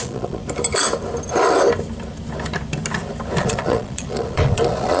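Small clicks, taps and scrapes of plastic and diecast parts as the front-loader arms of a toy diecast garbage truck are worked by hand and a small plastic toy dumpster is handled, with a few louder scrapes among them.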